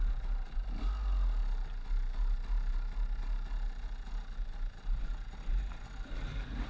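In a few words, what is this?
dirt bike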